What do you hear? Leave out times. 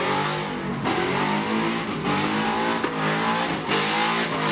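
Chevrolet Silverado pickup's 5.3-litre V8 revving hard during a burnout.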